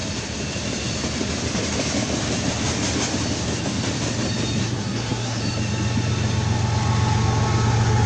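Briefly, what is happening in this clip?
Loaded freight train of covered hopper cars rolling steadily past on the rails.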